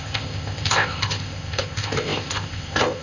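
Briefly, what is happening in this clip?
Irregular clicks and light taps from hands working the decompression lever and recoil pull-starter of a small single-cylinder diesel engine that is not running. They sound over a steady low hum.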